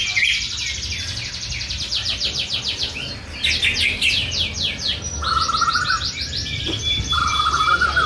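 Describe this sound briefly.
Several caged domestic canaries singing at once: fast rolling trills and chirped phrases overlapping one another.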